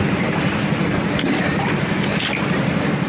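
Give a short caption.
Swollen floodwater rushing and lapping, with frequent short splashes over a steady low hum.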